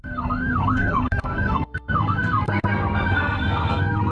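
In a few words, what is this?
siren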